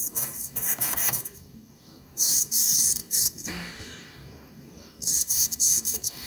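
Handling noise as wires and small RC components are moved about: two stretches of hissing rubbing, about two and a half seconds in and again past five seconds, and a short knock near the end.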